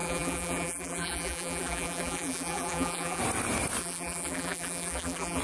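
Steady rushing noise on a police body camera's microphone as the wearer moves, with a few brief knocks about a second in and again past the middle.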